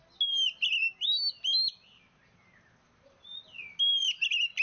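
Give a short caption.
Oriental magpie-robin singing in loud phrases of quick, varied whistles and chirps.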